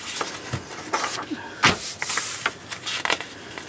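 Paper instruction manual being handled and its pages turned: scattered rustles and light clicks, with a sharp tick about one and a half seconds in followed by a short papery swish.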